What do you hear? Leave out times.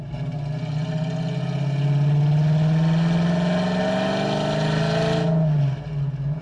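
1965 Ford Mustang's mildly built 289 V8, breathing through full-length headers, an X-pipe and Black Widow Venom 250 mufflers, heard from inside the cabin as the car pulls hard.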